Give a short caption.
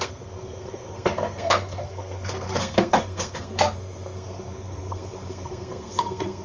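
A pot of chicken feet soup boiling on the stove: irregular bubbling pops and crackles over a steady low hum.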